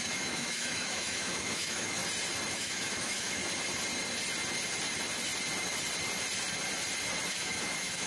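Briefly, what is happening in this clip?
JAGER GD6 wire-mesh welding line running: a loud, steady machine noise with hiss and a few faint steady high tones over it.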